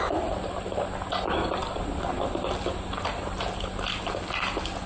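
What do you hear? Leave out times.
Close-up eating sounds from a meal of rice and dal eaten by hand: quiet wet squishing of fingers mixing rice into dal, with chewing and lip smacks. They come as irregular soft clicks and smacks, with a few longer squelches.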